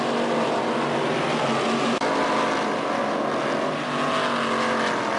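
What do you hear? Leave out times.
Several dirt-track race car engines running hard around the oval. Their overlapping pitches rise and fall as the cars accelerate and lift through the turns.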